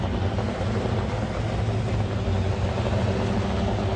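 Super GT race car engines idling together on the starting grid, a steady low drone with no revving.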